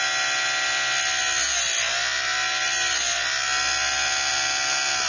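Harbor Freight electric chainsaw-chain grinder running with a steady whine, its wheel ground into a chain tooth twice with a bright rasping hiss and a slight dip in motor pitch each time. Near the end it is switched off and its whine falls away. The grind is landing in the tooth's radius rather than on the cutting edge.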